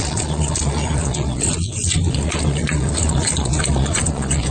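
A cat chewing and biting wet cat food chunks in gravy from a plate, with quick, irregular wet clicks over a steady low rumble. The sound briefly cuts out about two seconds in.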